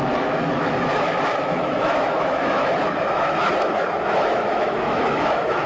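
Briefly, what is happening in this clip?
Loud, steady jet aircraft engine noise, with no sharp boom and no rise or fall in level.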